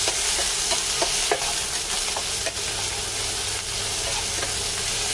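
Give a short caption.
Chicken pieces and garlic sizzling in hot oil in a nonstick frying pan, stirred and turned with a silicone spatula that scrapes and taps against the pan many times.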